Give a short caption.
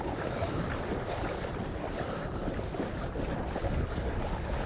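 Steady wind buffeting the microphone over sea water sloshing around a fisherman's inner-tube float.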